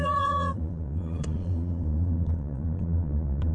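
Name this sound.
car interior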